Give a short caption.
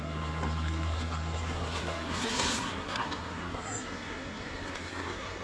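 Shallow river current rushing and splashing around a wader's legs.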